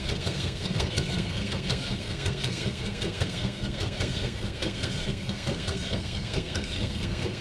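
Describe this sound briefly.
The 1910 Swedish SJ E2 steam locomotive under way, heard from inside its cab.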